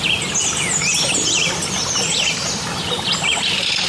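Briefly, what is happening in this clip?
Many small birds singing and chirping together: a dense chorus of short, high calls and whistles over a faint steady hiss.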